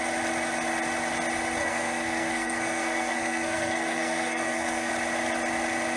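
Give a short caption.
CNC mini lathe running steadily, its spindle and stepper-driven feed making a constant multi-tone whine while a two-flute end mill bores into aluminum.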